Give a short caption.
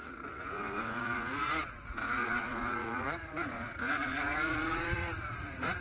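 Yamaha YZ85 two-stroke single revving hard under the rider.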